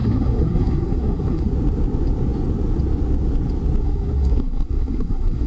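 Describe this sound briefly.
Car engine and road rumble heard from inside a moving taxi cab, steady, with the engine note shifting now and then.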